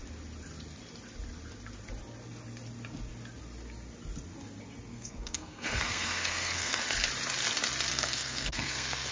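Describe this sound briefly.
Hot oil in a nonstick wok sizzling faintly around whole spices.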